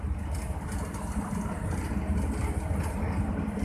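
Steady engine and road noise of a motor vehicle driving along a highway, heard from on board.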